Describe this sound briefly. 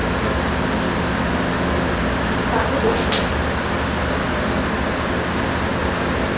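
Steady fan-like hum and hiss.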